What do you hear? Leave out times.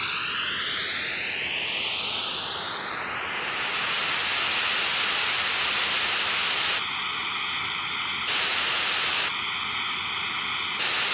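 Noise test signal from a studio monitor, picked up by two microphones a foot apart and summed, heard as a comb-filtered, hollow hiss.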